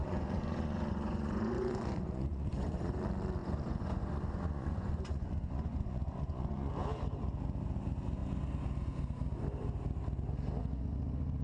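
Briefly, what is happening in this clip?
Motorcycle engine running close to the camera as the bike pulls away and rides at low street speed.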